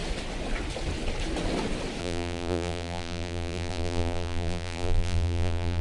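Outdoor waterhole ambience with an elephant herd drinking: a steady hiss with faint bird calls, and a low rumble that grows louder about four and a half seconds in.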